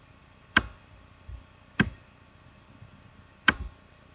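Computer mouse clicking: about five short, sharp clicks at uneven intervals, two of them in quick succession near the end.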